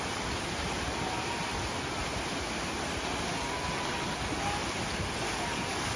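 Steady rushing of churning water on a river rapids raft ride, with wind buffeting the microphone.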